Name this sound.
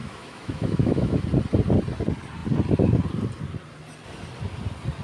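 wind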